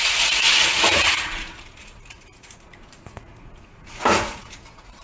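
Aluminium foil crinkling as it is handled in a roasting tray, then one sharp clink about four seconds in.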